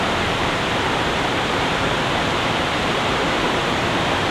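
Air conditioning running: a steady, even rushing hiss with no change.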